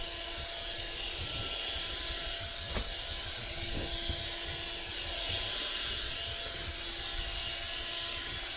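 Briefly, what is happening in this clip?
Stick vacuum cleaner running with a steady motor hum and hiss, its floor head rubbing over tatami matting and now and then knocking against things.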